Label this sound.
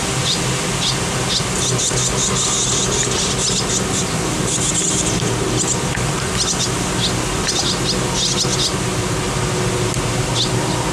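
barn swallow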